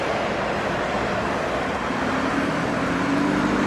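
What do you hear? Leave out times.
Steady traffic on a multi-lane road.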